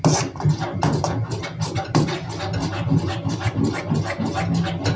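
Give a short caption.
A metal spoon stirring chocolate sauce in a small stainless-steel cezve, with rapid, irregular clinks and scrapes against the pot's sides and bottom.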